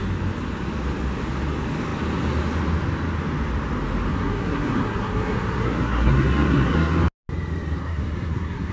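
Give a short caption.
Outdoor ambience in three short clips cut together.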